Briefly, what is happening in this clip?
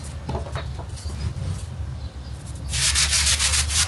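Fingers rubbing a pinch of flour over a sheet of dough.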